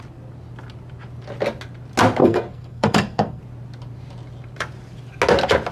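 Clatter and knocks of a mains power plug and its cable being handled and knocked about as it is taken up to a wall socket, in several clusters with the loudest about two, three and five and a half seconds in, over a steady low hum. The sound cuts off abruptly near the end.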